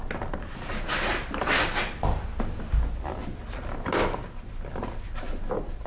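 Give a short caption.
Plastic handlebar cover on a Kymco X Town 300i scooter being handled and pressed into place: faint rustling and scraping of the panels.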